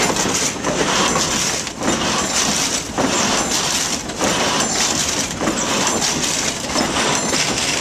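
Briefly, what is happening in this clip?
Water-powered sash sawmill cutting a log: the up-and-down saw blade rasps through the wood in repeated strokes over the clatter of the wooden mill works.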